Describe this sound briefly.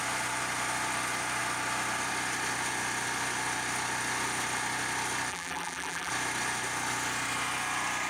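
Firman H07552 portable generator's single-cylinder engine running steadily on natural gas through a conversion kit, with its gasoline supply shut off.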